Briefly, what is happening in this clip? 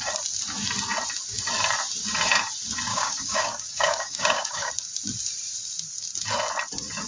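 Roasted groundnuts and corn kernels rattling and scraping against a frying pan as they are stirred with a wooden spatula, in quick uneven strokes with two short pauses. They are being stirred to dry off the salt water poured over them.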